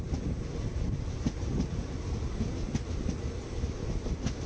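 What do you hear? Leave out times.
Moving passenger train heard from an open window: steady rumble of wheels on the rails with scattered clacks, and wind on the microphone.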